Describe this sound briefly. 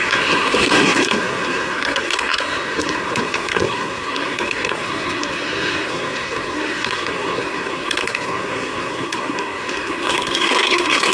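Irregular rattling and clicking from a bicycle-mounted camera and its bike as it rolls along the road, over a steady hiss of road and wind noise.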